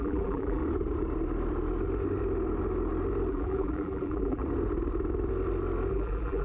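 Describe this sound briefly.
Off-road dirt bike engine running loud and fairly steady under way, its pitch rising and falling slightly, heard from a camera mounted on the bike or rider.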